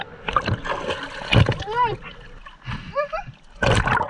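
Water splashing and sloshing around swimmers in a river, in short irregular bursts, with a brief wordless voice sound about two seconds in and a louder splash near the end.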